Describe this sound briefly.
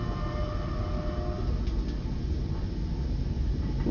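Commuter train's bilevel Gallery IV trailer car running along the line, heard from inside, with a steady low rumble of wheels on rail.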